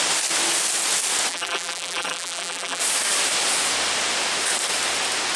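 Leaves and branches rustling and brushing as the camera is pushed through dense brush, with a few short swishes over a steady outdoor hiss.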